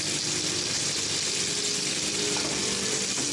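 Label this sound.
frying sausage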